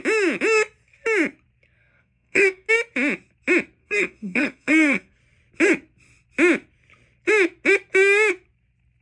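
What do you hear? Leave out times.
Drinking-straw reed whistle blown in a run of reedy notes.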